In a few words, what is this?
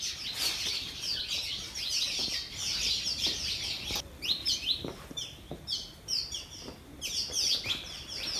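animal chorus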